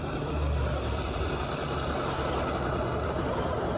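GT Power simulated RC engine sound module playing a truck engine sound through the crawler's speaker as it drives, a steady low engine rumble that is heaviest in the first second.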